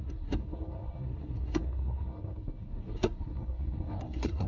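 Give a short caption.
2009 Hyundai Sonata's four-cylinder engine idling, heard from inside the cabin.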